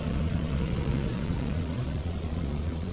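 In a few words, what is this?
engine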